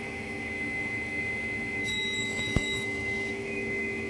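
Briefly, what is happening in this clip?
Table saw running with a steady whine.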